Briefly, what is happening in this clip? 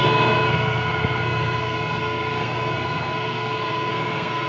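xTool M1 10-watt laser cutter running while it cuts out an ornament in 7 mm cherry: a steady whirring with a low hum and a steady whine.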